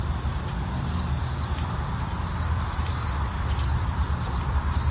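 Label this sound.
insects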